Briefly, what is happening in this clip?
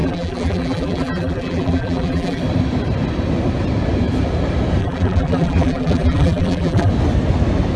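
Freight train of covered hopper and tank cars rolling past close by: a steady, low rolling noise of steel wheels on the rails with a clickety-clack of wheels crossing rail joints.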